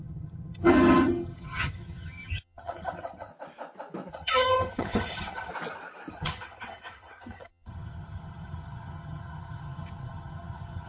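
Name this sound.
air horn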